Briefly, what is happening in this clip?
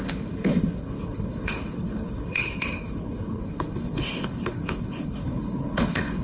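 Plastic condiment bottles being handled and set down on a countertop.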